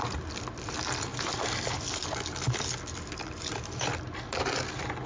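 Loose costume jewelry (metal bangles, chains and beads) clinking and jangling as a hand rummages through it in a box, a run of small irregular clinks and rattles.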